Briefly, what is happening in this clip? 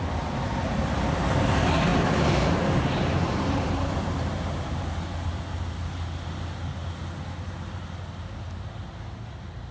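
NJ Transit multilevel passenger coaches rolling past with steady wheel and rail noise, pushed by an ALP-45DP dual-mode locomotive running on diesel.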